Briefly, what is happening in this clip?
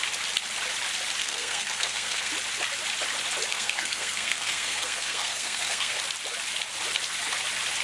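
Small waterfall pouring into a pool: a steady rush of splashing water.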